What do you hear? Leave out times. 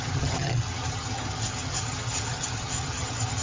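Fine watercolour brush stroking over textured watercolour paper, a run of faint, light scratchy strokes.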